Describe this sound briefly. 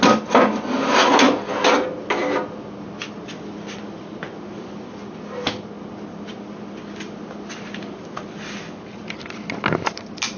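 Sheet-metal lid of a Waters solvent pump being slid off its chassis.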